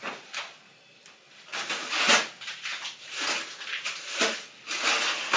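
A kitchen freezer drawer being opened and handled while bagged chicken is packed in: a run of sliding, bumping and plastic-rustling noises, the loudest about two seconds in.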